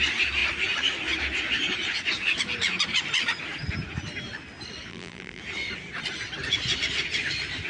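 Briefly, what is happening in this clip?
A flock of gulls calling over the water.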